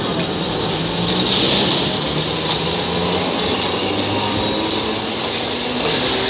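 Alexandria tram running by at close range: a steady rumble of wheels on the rails, with a low motor whine that rises slowly in pitch.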